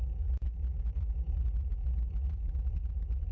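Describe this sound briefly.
Wind buffeting and road rumble on a road bike's handlebar-mounted camera while riding: a loud, steady low rumble, with a few faint clicks.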